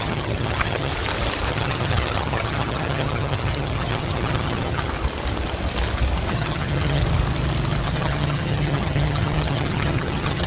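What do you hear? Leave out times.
Heavy rain falling on a city street, a steady hiss with a low rumble underneath.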